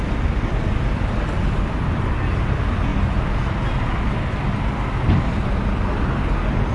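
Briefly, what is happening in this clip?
Steady urban road traffic: a continuous low rumble of engines and tyres.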